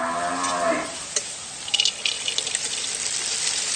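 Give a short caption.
Hot oil sizzling in an iron wok of frying green chickpeas as raw peanuts are poured in, landing with clicks and rattles in two spells.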